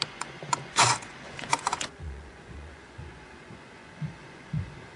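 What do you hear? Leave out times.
A fork cutting into a slice of layered sponge cake in its paper wrapping.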